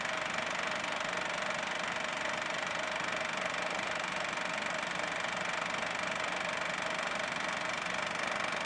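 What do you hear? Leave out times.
Double 8 film projector running: a steady mechanical whirr with a faint high whine, unchanging throughout.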